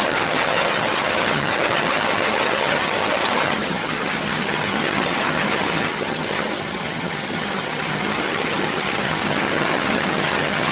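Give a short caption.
Forest stream rushing steadily over rocks.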